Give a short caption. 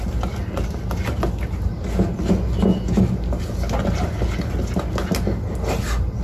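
Silicone spatula stirring thick cake batter in a stainless steel bowl: irregular soft taps and scrapes against the metal.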